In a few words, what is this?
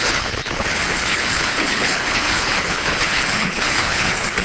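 train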